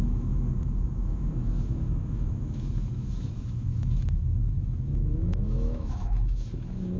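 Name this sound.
car engine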